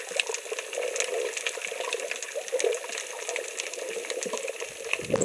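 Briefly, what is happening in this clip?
Muffled water noise from a camera held underwater.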